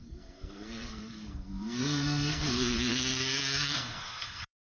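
Enduro dirt bike's engine running hard as it approaches, growing steadily louder, with one brief step down in pitch about halfway through. It drops away sharply about four seconds in, and the sound cuts out just after.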